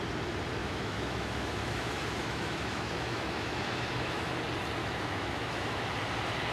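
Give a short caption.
Steady road and vehicle noise: an even hiss over a low engine hum.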